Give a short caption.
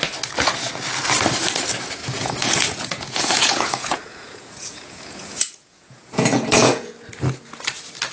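Paper gift wrapping crinkling and rustling as packing tape is peeled and torn off a small box, with scattered clicks and knocks of handling.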